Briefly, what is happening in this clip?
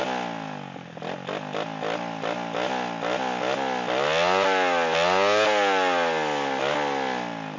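Tuned Suzuki Shogun 110 four-stroke single, built for high compression with a 54.5 mm piston, being revved through an aftermarket exhaust.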